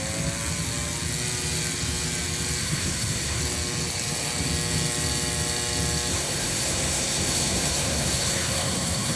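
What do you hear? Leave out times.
Small brushed DC motor running hard, overdriven on purpose to burn it out.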